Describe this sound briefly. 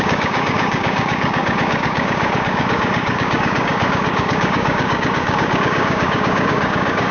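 Single-cylinder horizontal water-cooled diesel engine running steadily, driving a water pump, with a rapid, even chugging beat.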